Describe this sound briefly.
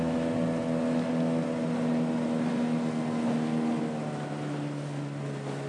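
Outboard motor on an inflatable dinghy running steadily under way through choppy water.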